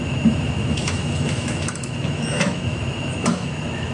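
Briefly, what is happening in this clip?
Cordless drill/driver running in short bursts as it drives screws into a microwave oven's chassis.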